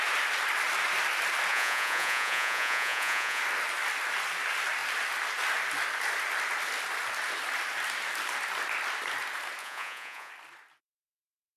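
Audience applauding at length after a talk, steady and slowly easing off, then cutting off suddenly near the end.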